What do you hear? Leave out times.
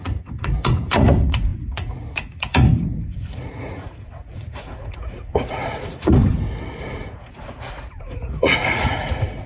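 Hand tools clanking and knocking on a car's front brake caliper: a socket ratchet and a long breaker bar being picked up and fitted onto the caliper bolts. The thunks and clatters come irregularly, with quiet gaps between.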